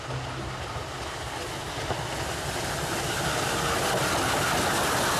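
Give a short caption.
Steam locomotive hauling passenger coaches as it approaches on the rails, its running and wheel noise growing steadily louder.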